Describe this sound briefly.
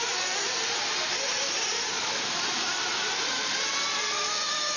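Several radio-controlled off-road racing cars running around a dirt track, their motors rising and falling in pitch as they accelerate and slow, over a steady hiss.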